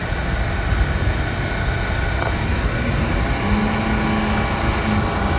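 Steady rushing hum of an R179 subway train standing at the platform with its equipment running, with a brief low hum about four seconds in.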